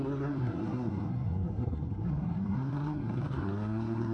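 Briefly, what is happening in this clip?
Truck engine revving up and down under hard throttle.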